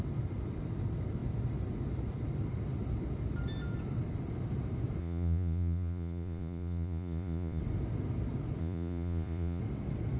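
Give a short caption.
Steady road and engine rumble heard from inside a moving car's cabin at highway speed.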